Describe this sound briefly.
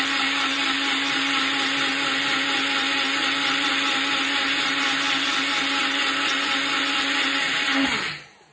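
Personal blender motor running steadily at full speed, blending oats and water into oat milk, with an even high whirr over a steady low hum.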